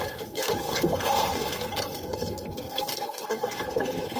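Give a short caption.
Sea water sloshing and splashing against the hull of a small outrigger boat, with scattered knocks and rustles as a fishing handline is hauled in by hand, over a faint steady hum.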